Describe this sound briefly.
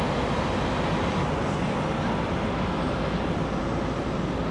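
Diesel engine of a 75-ton heavy rotator tow truck running steadily while its boom lifts a loaded shipping container, with a faint steady whine over it.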